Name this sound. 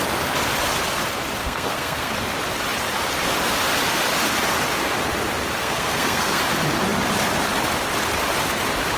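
sea waves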